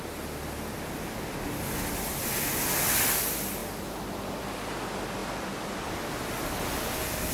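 Storm surf: heavy waves break around concrete groynes and wash up over a pebble shore in a continuous noise. A breaking wave's hiss swells about two and a half seconds in and again near the end. Wind buffets the microphone with a low rumble underneath.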